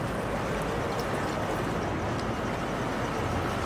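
Shrimp trawler's diesel engine running steadily as the boat motors past, mixed with the rush of its bow wave on the water.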